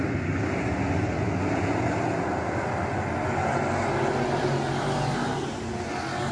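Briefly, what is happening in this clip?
A pack of dirt-track race cars running laps together, their engines at high revs. The sound swells and eases as the field goes around the oval.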